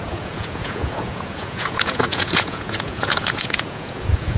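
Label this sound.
fish handling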